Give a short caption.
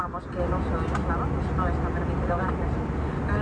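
Airliner cabin noise in flight: the steady roar of an Airbus A320's engines and airflow.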